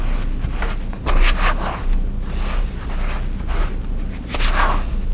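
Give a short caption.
Silicone spatula scraping and stirring glutinous rice flour and mashed boiled taro in a stainless steel bowl: a string of irregular soft scrapes and rustles.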